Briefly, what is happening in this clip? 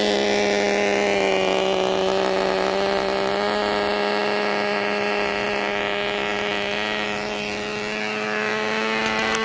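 Nitro RC truck's small two-stroke glow engine running at a steady high pitch.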